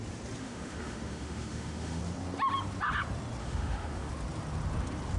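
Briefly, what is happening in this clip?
Wind rumbling on the microphone and tyre noise from a bicycle rolling along a paved promenade.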